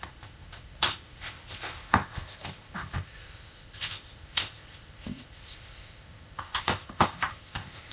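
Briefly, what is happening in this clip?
Hand screwdriver driving screws into a rail-car window's aluminium frame: faint, scattered clicks and taps of the metal tip on screw heads and frame.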